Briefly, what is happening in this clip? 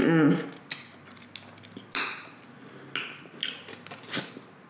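Close-miked eating sounds: a person slurping and chewing noodles, with scattered wet mouth clicks and smacks.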